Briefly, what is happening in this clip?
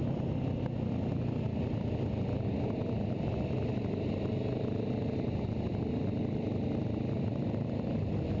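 Motorcycle engines running while riding in a group, the nearest engine's pitch rising and falling repeatedly as it speeds up and eases off, over a loud, steady low rumble.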